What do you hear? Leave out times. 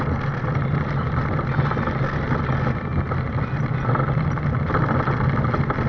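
A scooter running along a road, its steady hum and rattle picked up by a camera mounted on it, with sharp knocks from bumps scattered through.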